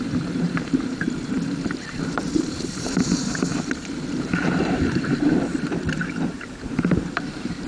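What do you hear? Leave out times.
Muffled underwater sound from a camera held just below the water's surface: continuous sloshing water noise with irregular clicks and a few heavier thuds.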